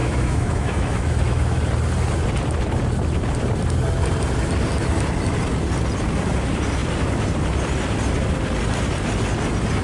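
Honda Transalp motorcycle engine running steadily under way on a dirt track, with wind noise over the microphone.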